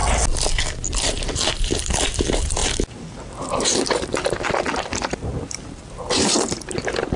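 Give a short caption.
Close-miked ASMR eating sounds: repeated crunchy bites and chewing, across several eaters and foods, starting with crunchy fried chicken.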